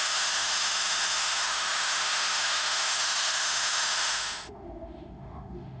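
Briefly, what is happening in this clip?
SAFUN SF9100C angle grinder running up to speed and grinding the steel blade clamped in a vise: a steady whine over a loud grinding hiss.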